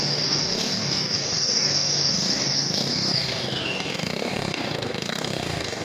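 Hino Ranger truck's turbocharged six-cylinder diesel engine running steadily under load, with a high turbo whine that glides down and fades about four seconds in.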